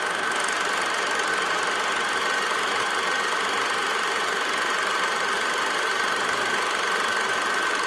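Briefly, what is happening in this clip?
Steady mechanical running noise: an even whir and clatter with a constant high whine.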